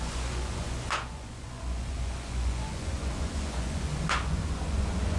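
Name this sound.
clicks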